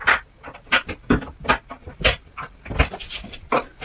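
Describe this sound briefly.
Flat-pack particleboard cabinet frame being handled and fitted together.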